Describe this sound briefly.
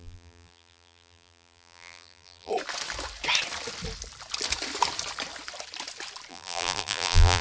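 A hooked trout thrashing and splashing at the water surface.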